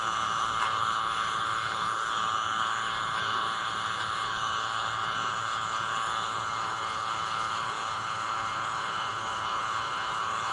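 Electric hair clipper running steadily with an even buzzing hum while fading the lower sides of the head, with a few faint ticks.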